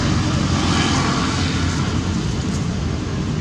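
Distant engine drone, a steady rushing noise that swells about half a second in and then eases off.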